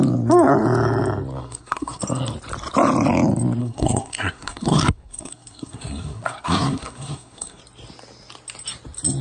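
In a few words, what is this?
dog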